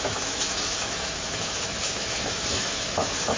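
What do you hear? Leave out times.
Eggs frying on a greased griddle, a steady high sizzle.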